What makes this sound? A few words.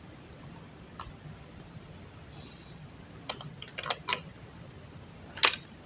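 toy train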